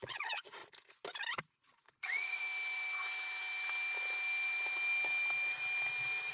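Shop vacuum switched on about two and a half seconds in, running with a steady high whine while it sucks up sawdust from the floor. Before it, a few light knocks and rustles of handling.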